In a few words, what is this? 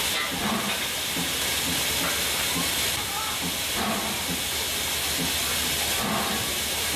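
steam locomotive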